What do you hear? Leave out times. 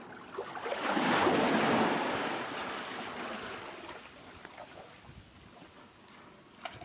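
Ocean swell washing into a narrow sandy channel between granite boulders.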